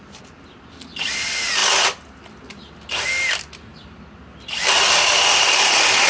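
Master Force Boost cordless hammer drill on speed 2, boring a 1-1/2-inch Speed Demon bit into a thick wooden beam in three bursts: two short ones, then a longer, louder run near the end, each starting with a rising whine as the motor spins up.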